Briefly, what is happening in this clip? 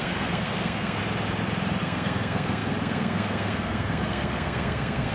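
A drum wood chipper and an excavator running together: a steady, loud machinery drone with a low engine hum that shifts in level now and then.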